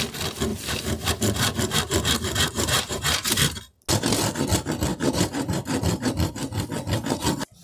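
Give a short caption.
A saw cutting through a green bamboo pole in quick back-and-forth strokes, in several long runs broken by short pauses. The quieter middle stretch holds scattered knocks and rustles.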